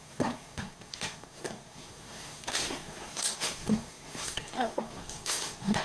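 Plastic Lego bricks clicking and clattering as hands rummage through loose pieces and press one onto a baseplate: a string of sharp, irregular clicks starting about half a second in.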